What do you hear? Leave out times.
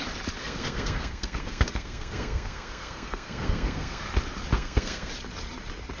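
Mountain bike riding down a wet, muddy trail: steady wind and tyre noise with frequent knocks and rattles from the bike over rough ground.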